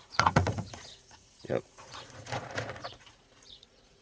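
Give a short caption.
Agates knocking and splashing as they are dropped into a plastic jug of water.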